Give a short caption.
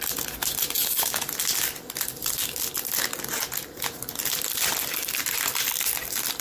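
Shiny foil wrapper of a 2021 Topps Series 1 baseball card pack crinkling and being torn open, a dense run of rapid crackles that swells and eases several times.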